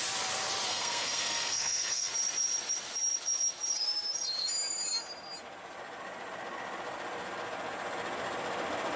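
KAI CC206 diesel-electric locomotive slowly hauling a wrecked Toyota Fortuner along the track by a chain. A high-pitched metallic squeal runs for a few seconds and breaks up about halfway through. It gives way to a rasping scrape that slowly grows louder as the crumpled SUV is dragged over the ballast.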